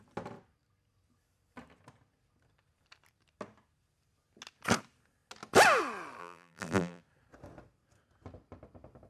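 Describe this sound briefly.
Scattered clicks and knocks of metal tools and transmission parts being handled on a steel workbench during work on an automatic transmission's valve body.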